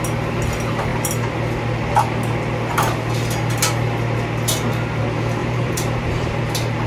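Scattered light clicks and knocks of metal ceiling fan parts being handled, over a steady low hum.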